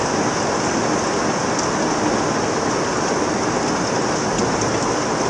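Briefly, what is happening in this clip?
Rain falling steadily on trees and leaves during a thunderstorm: an even, unbroken hiss.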